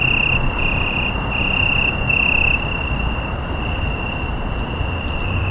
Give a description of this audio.
At Albertov, just behind the Church of St. Apollinaire is long staircase downwards the Studničkova street, where you can find areal of the hospital and other Charles University buildings. The Botanic garden is very close from there. This place is very quiet and beautiful during summer evenings and nights. Along the staircase are small shrubs and benches. You can meet there just loud crickets and very silent lovers during the August. Memories of the summer night and the chorus of crickets.